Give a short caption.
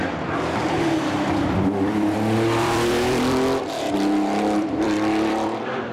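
Air-cooled flat-six engine of a Porsche 911 2.3 ST racing flat out on a hillclimb, growing louder as the car approaches.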